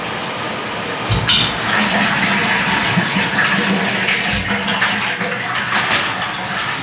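Water running into a bathtub as a dog is rinsed, with a loud thump about a second in; the running water stops near the end.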